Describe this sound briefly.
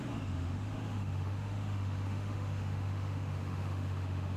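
Ford farm tractor's diesel engine working hard under load as it pulls a weight-transfer sled, a steady low drone whose pitch rises and dips a little along the run.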